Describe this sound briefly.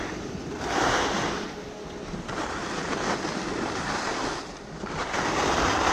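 Skis carving down a groomed slope.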